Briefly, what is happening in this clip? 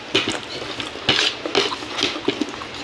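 Light clicks and knocks of a plate and food being handled by hand during a meal.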